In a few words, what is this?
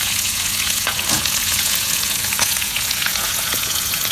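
frying fish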